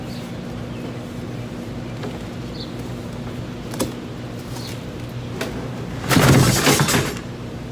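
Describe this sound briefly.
Handling noise as a Honda HRX217 lawn mower is lifted out of its cardboard shipping box and the empty box is stood on end on concrete: scattered knocks and clatter.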